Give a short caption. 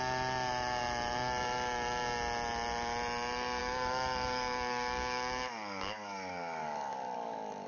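Stihl 070 two-stroke chainsaw ripping a log lengthwise into boards at full throttle.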